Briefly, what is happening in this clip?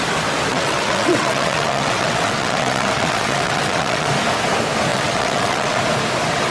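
Mountain stream water running steadily over rocks, a continuous rushing.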